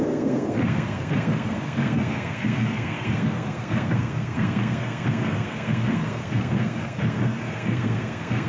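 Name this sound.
steam locomotive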